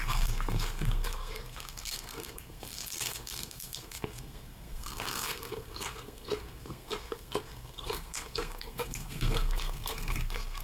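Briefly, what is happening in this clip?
A person chewing and crunching mouthfuls of noodle salad and raw vegetables, with many short, crisp crunches one after another.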